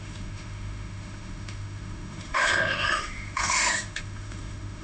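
A metal spoon scraping in a steel cooking pot twice as potato mince is served onto a plate, the second scrape opening with a sharp clink.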